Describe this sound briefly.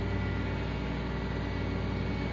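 Compact tractor's engine running steadily under mowing load with its mowing deck engaged: a constant drone with a slow, regular waver.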